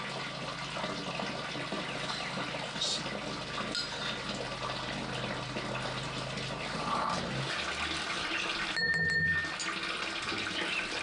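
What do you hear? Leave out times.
Water running steadily.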